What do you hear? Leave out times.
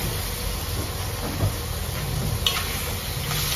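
Pork pieces sizzling as they fry in an iron wok, stirred with a spatula that scrapes and knocks against the pan now and then.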